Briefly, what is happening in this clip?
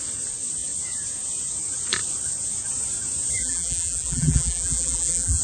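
Steady high-pitched insect chorus shrilling in the pasture.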